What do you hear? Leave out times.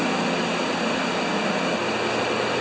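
A steady fan running.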